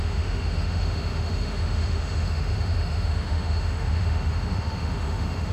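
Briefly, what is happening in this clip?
Norfolk Southern diesel-electric freight locomotive pulling a string of covered grain hoppers slowly away, a deep steady engine rumble that fades gradually as the train recedes.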